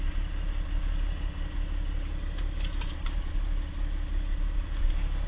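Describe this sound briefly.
Heavy diesel truck engine idling steadily. Now and then there are a few light clicks and rattles from ratchet strap hardware being handled.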